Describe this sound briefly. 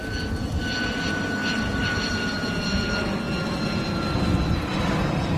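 Lockheed U-2S Dragon Lady's single F118 turbofan on a low flyby.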